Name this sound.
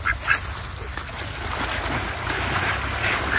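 duck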